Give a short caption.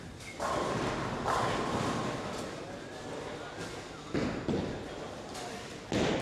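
Ten-pin bowling alley in play: sharp thuds of bowling balls landing on the lanes.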